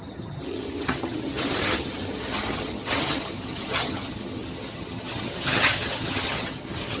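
Thin plastic carrier bags holding cassava roots rustling and crinkling as they are handled, in a series of irregular bursts.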